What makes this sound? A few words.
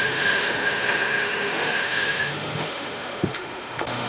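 cordless drill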